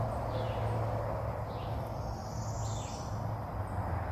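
Outdoor creekside ambience: a steady low hum under high, sweeping chirps of birds or insects, one rising and falling call about halfway through.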